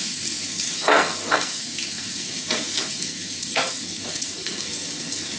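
Chopped garlic and onion sizzling in oil in a nonstick frying pan, with a wooden spatula knocking and scraping against the pan several times; the loudest knock comes about half a second in.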